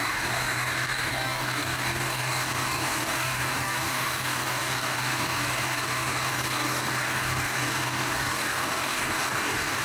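Two corded reciprocating saws running together and cutting through a clamped metal pipe, one fitted with a Diablo carbide-tipped metal-cutting blade and the other with a Lenox blade. A steady motor drone under a constant rasping hiss of blades in metal, dropping off at the very end.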